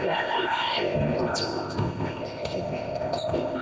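A basketball bouncing on a hardwood gym floor, with players' voices and shouts mixed in.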